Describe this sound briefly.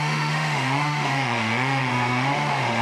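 Two-stroke chainsaw running at high revs while cutting larch wood.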